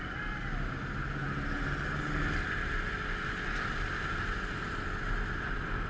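Motorcycle on the move: a steady rush of wind and road noise over a low engine rumble.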